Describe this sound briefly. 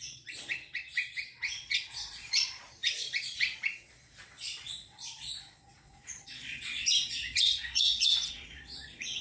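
Caged kecial kombo (cucak kombo) songbird singing in long runs of rapid, rattling trilled notes, breaking off briefly a few times between runs.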